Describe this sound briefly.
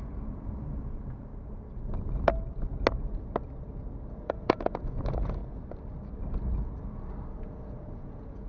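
Car driving along a street, heard from a dashcam inside the cabin: a steady low rumble of road and engine, with irregular sharp clicks and rattles.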